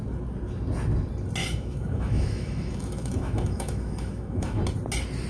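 Metal spoon clinking and scraping against a stainless steel saucepan while mac and cheese is scooped into plastic bowls: a few sharp clinks, the loudest about one and a half seconds in and again about five seconds in, over a low steady hum.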